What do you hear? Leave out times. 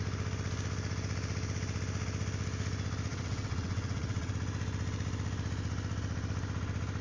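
A motor running steadily at constant speed, giving an even low hum.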